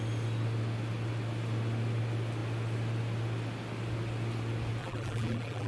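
Steady hiss of oxygen flowing through a Bain's breathing circuit and face mask, over a constant low hum.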